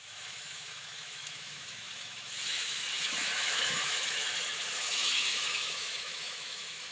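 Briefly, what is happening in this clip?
Smoked beef pieces with onions and tomatoes sizzling in hot oil in a steel wok, stirred with a metal spatula that scrapes the pan now and then.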